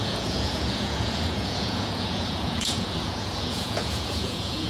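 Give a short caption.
Steady outdoor background hiss.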